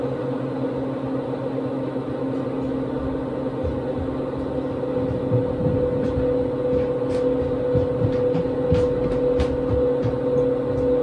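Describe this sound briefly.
Victron MultiPlus-II 5kVA inverters humming steadily under a heavy load close to overload.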